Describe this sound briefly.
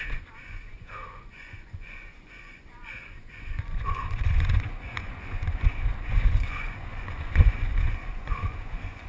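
Mountain bike ridden down a dirt singletrack, recorded on a mounted action camera: wind rumbling on the microphone in gusts that swell and fade.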